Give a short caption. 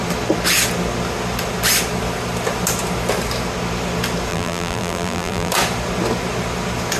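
Irregular clicks and light clatter of plastic and metal electrical parts, such as contactors, wiring and screws, being handled and set down while a variable frequency drive is taken apart, over a steady low hum.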